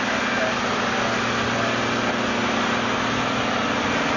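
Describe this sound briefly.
Diesel engine of a rail-mounted maintenance-of-way machine running steadily as it rolls along the track, a constant low hum under a steady hiss.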